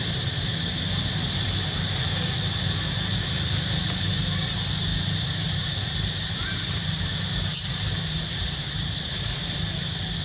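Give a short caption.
Steady high-pitched drone of insects in the forest.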